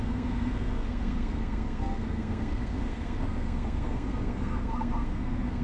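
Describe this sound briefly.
Combine harvester running through standing corn, heard from inside the cab: a steady machine drone with a constant low hum.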